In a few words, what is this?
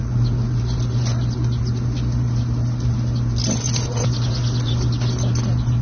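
chain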